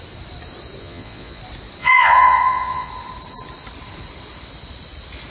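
One sharp, shrill animal alarm call about two seconds in, fading over about a second, over a steady high drone of forest insects. Calls like this from deer and langurs are the sign of a tiger moving nearby.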